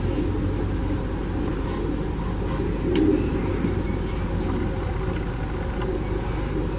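Cricket chirping in a continuous, steady high-pitched trill over a low, even outdoor rumble.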